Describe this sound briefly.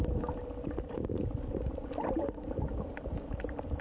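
Muffled underwater audio from a camera held beneath the surface: water sloshing and gurgling, with uneven low rumbling.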